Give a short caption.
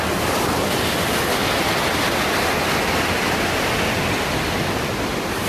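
Sea surf breaking and washing up a sandy beach.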